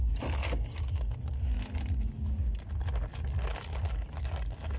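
Plastic snack-chip bag crinkling and rustling as a hand picks it up and rummages inside, in scattered crackles, over a low, uneven rumble.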